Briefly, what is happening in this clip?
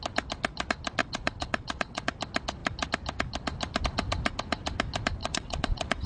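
Wooden drumsticks striking a drum practice pad in a fast, even stream of strokes, stroke-exercise practice at tempo 110. A low rumble of background noise sits underneath.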